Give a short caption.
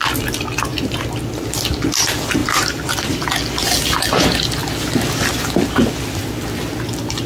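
Welsh corgi licking and biting at a whole raw chicken.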